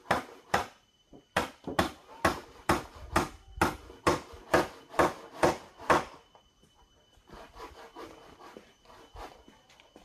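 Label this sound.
hammer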